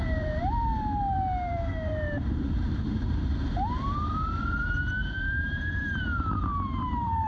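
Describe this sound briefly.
Police motorcycle siren: a few short falling sweeps.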